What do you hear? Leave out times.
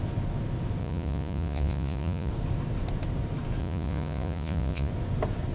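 Computer mouse clicking several times, some clicks in quick pairs, over a steady low hum of room and computer noise.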